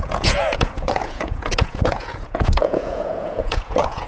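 Skateboard doing a frontside smith grind on a concrete ledge: the trucks scrape along the ledge edge, and the deck and wheels clack sharply several times against the concrete as the board pops on and off, with wheels rolling on the skatepark surface.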